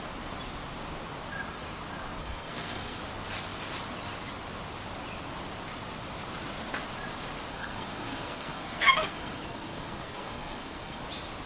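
Sulphur-crested cockatoo giving one short call about three quarters of the way in, over a faint steady background with a few soft rustles before it.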